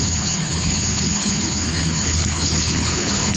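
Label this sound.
insects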